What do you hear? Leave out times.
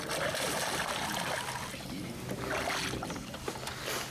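A hooked bass thrashing and splashing at the water's surface beside a small boat, in several bursts.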